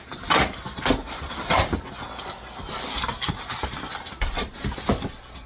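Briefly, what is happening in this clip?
Cardboard box being opened.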